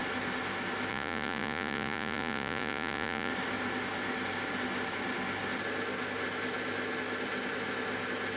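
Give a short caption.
Metal lathe running steadily, its spindle turning a plastic workpiece while a carbide-insert tool cuts a concave radius into its face.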